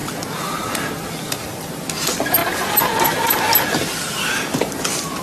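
Field telephone's hand-crank magneto being turned to ring through: a low steady whirr with scattered clicks, with faint voices behind it.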